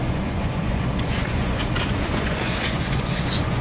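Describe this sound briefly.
Steady low rumble of a car heard from inside its cabin.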